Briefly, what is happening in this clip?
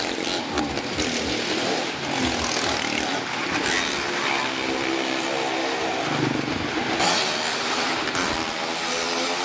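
Small car and motorcycle engines running hard as they circle the wooden wall of a Well of Death drum, their pitch rising and falling over and over, with frequent sharp clicks.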